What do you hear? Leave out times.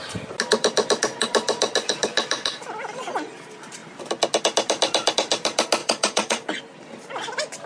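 Claw hammer driving nails into a log joint: three quick runs of even, ringing blows with short pauses between them.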